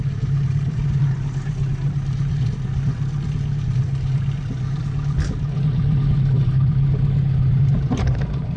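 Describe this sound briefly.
Boat engine running steadily with a low, even hum, with a few sharp knocks scattered through it.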